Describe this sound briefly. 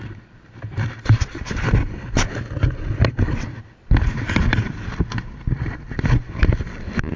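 Handling noise on a GoPro camera: fingers rubbing, scraping and knocking on the housing right at the microphone, making many irregular sharp clicks and scrapes.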